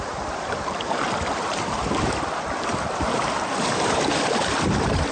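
Wind buffeting the microphone over moving river water, with water splashing as a landing net is dipped into the river in the second half.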